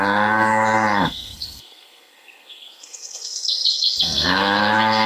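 A cow mooing twice, a long low moo of about a second and a half near the start and another near the end, with birds chirping faintly in between.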